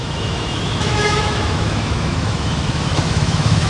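Traffic noise from vehicles crawling through a waterlogged road, a steady low engine rumble, with a faint horn sounding about a second in.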